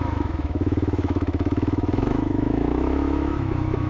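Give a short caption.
Kawasaki KLR650's single-cylinder four-stroke engine running at low revs, rising and falling with the throttle several times.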